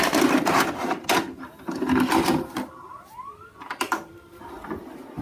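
VHS cassette being pushed into a VCR's slot with clattering handling noise. The deck's loading mechanism then whirs up in pitch and clicks as it takes in and threads the tape, ending with a dull thump.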